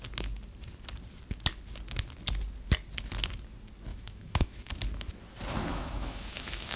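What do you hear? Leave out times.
Crisp, dry recycled soap being cut and snapped with a knife: a run of sharp separate cracks and clicks.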